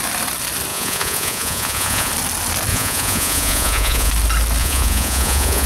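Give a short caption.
Potato slices frying on a hot oiled plancha, a soft steady sizzle with scattered faint pops.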